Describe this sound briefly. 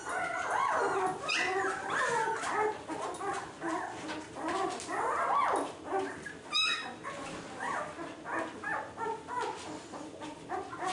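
A litter of nine-day-old Labrador puppies whimpering and crying, many high thin calls overlapping without pause: the distress calls of nervous newborn pups.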